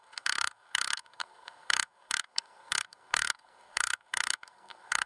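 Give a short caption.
Mallet striking a wood chisel, chopping slots in a plywood blank.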